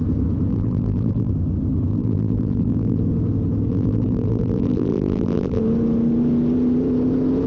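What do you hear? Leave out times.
Sport mod dirt race car's V8 engine heard from inside the cockpit, running steadily at low speed.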